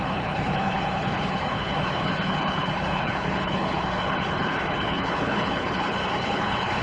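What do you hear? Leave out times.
Diesel engine of a Mack aerial tower fire truck running steadily, with a steady high-pitched whine over the engine note.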